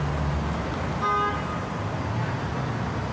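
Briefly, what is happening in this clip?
Street traffic below.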